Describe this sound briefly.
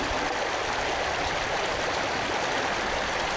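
Steady rush of a flowing stream.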